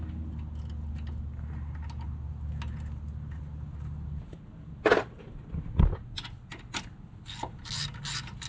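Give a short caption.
Hand ratchet clicking in quick runs as a socket turns in the brake hose bracket bolt, after two sharp metal knocks.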